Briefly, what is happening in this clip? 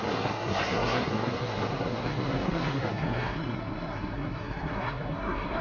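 Airbus A330 MRTT Phoenix's two Rolls-Royce Trent 700 turbofans during a slow, gear-down low pass.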